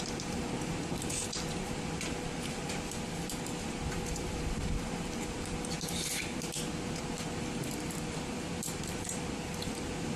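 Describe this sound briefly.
Crab being eaten by hand: scattered sharp clicks and cracks as the shell and legs are broken and picked apart, over a steady background hum.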